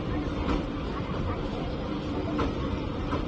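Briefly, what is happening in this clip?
Express train's LHB passenger coaches rolling past on steel rails, a steady rumble broken by sharp clacks of wheels over rail joints at irregular intervals.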